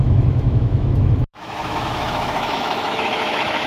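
Freshly rebuilt Cummins ISX15 diesel in a semi truck running at highway speed, a steady low rumble. About one and a half seconds in, this cuts off abruptly to the engine idling under a steady hiss of rain, running smoothly.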